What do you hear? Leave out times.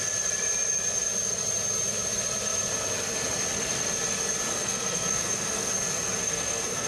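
Jet airliner engines running steadily: an even rushing noise with a constant high whine over it.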